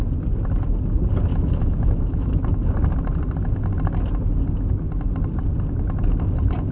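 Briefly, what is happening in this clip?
Vehicle driving on a dirt and gravel road, heard from inside the cab: a steady low rumble of engine and tyres with scattered small knocks and rattles.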